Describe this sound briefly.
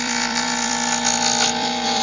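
Small wood lathe running with a steady motor whine while a hand-held turning tool scrapes and cuts a spinning glued-up wooden pen blank on its mandrel. The cutting noise stops briefly a few times as the tool lifts off, leaving only the lathe motor.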